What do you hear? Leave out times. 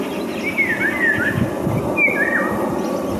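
A songbird singing.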